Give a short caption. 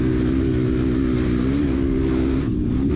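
Honda Bros 125's single-cylinder four-stroke engine being ridden hard on a dirt trail, its revs rising and falling with the throttle and gear changes.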